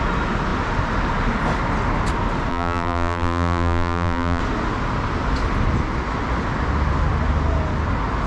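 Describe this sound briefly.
Steady traffic noise of a busy city street, with cars and buses running past and a continuous low rumble.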